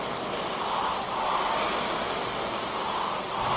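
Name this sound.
rowing machine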